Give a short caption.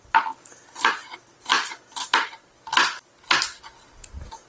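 Chef's knife dicing crisp, fresh green bell peppers on a cutting board.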